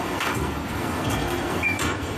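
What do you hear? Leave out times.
Hydraulic angle-iron flange punching and cutting machine at work.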